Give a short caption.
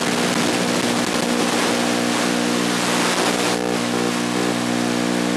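FPV quadcopter's brushless motors and propellers running with a steady whine over a constant hiss.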